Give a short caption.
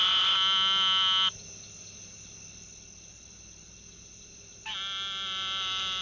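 Eastern narrow-mouthed toad (Microhyla carolinensis) calling.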